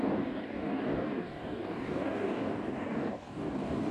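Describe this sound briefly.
Edges scraping and hissing over packed, groomed snow on a steady run downhill, with wind buffeting the microphone.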